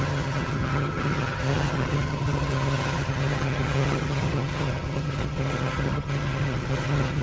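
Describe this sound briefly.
A small boat's engine running steadily under way, a low hum with wind noise on the microphone.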